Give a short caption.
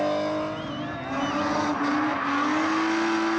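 Several race cars in turn, among them a Ford Fiesta rally car and a BMW E36, running hard uphill. Their engines rev high, the pitch climbing and dropping with each gear change and lift, with tyres squealing at times.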